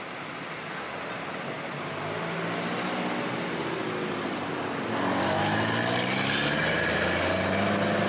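Vehicle engines working on a steep uphill hairpin. An engine grows louder about halfway through and holds there, its pitch wavering up and down.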